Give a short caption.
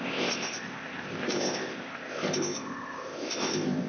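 Countdown beat.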